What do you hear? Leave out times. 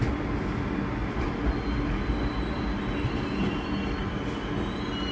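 R62A subway train approaching on open tracks: a steady rumble of wheels on rail with scattered sharp clicks.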